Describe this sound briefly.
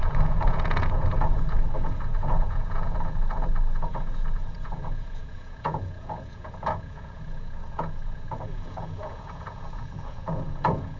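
Four-by-four bouncing along a rough dirt track, heard from its bonnet: a steady low engine and wind rumble with frequent knocks and rattles from the bumps.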